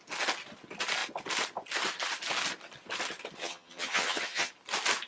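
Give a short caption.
Clear plastic bag crinkling in quick, irregular crackles as the plush toy inside it is shaken and waved about.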